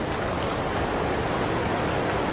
Standing on the rocks, Sound of the waves, In the beach, Hot weather
Zoom H6 MS+ Rode NT4